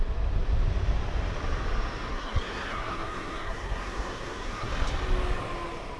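Small truck driving past close by, its engine and tyre noise swelling and then easing, over steady street noise.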